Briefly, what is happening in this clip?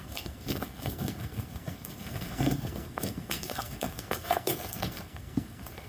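Sticky homemade slime being stretched, squished and pulled apart by hand, giving a steady stream of small wet clicks and crackles, with a couple of sharper taps.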